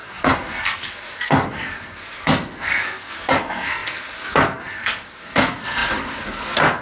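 A tool struck repeatedly against a bricked-up wall, about one sharp blow a second, each blow echoing in the brick tunnel.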